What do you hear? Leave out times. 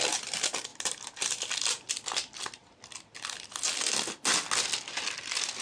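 Plastic wrapping being torn off a tube of body cream and crumpled by hand.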